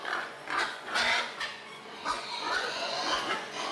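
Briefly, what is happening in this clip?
Several domestic pigs grunting and squealing, with no break across the stretch.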